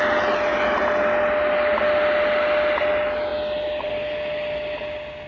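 WWV time-signal broadcast on 15 MHz shortwave, heard through a Tecsun portable receiver's speaker. A steady audio tone with a short tick every second sits over shortwave hiss and fading, and the hiss eases off near the end.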